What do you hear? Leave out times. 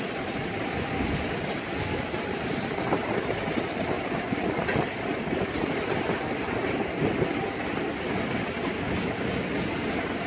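Freight train cars rolling steadily through a grade crossing: a continuous rumble of steel wheels on the rails with occasional knocks, as tank cars give way to a boxcar and open hopper cars.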